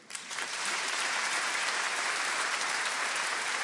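Audience applauding: the clapping starts about half a second in, swells quickly and then holds at a steady level.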